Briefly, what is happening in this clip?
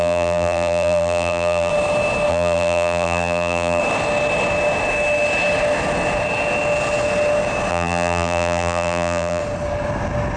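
Embraer ERJ-175's twin turbofan engines at taxi power as the jet rolls past: a steady whine with two held tones over a broad rush.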